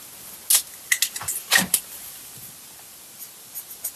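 A few sharp clicks and taps as a card and pen are handled on a table, then, from about three and a half seconds in, faint short scratches of a pen writing on a card.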